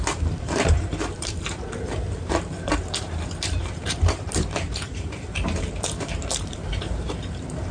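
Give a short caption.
Close-miked eating: irregular wet chewing and mouth smacks, with sharp little clicks scattered throughout, as a rice meal with fried sides is eaten.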